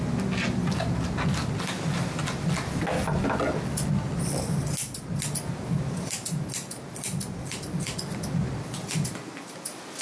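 Grooming shears snipping at a dog's paw fur in quick, irregular crisp snips that come thickest from about halfway through. A brief louder rattle comes about two and a half seconds in.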